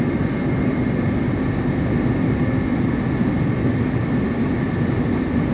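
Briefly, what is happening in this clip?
Steady mechanical hum and hiss of an aquarium's background machinery: a low drone with a faint high whine above it, unchanging throughout.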